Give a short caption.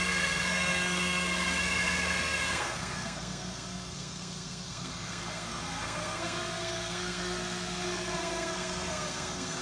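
A vehicle engine idling steadily.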